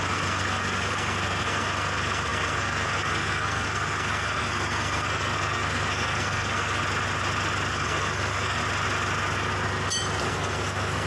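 Heavy-equipment diesel engine idling steadily with an even low rumble. A single sharp click about nine and a half seconds in.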